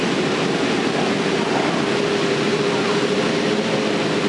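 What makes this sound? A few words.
motorcycle engines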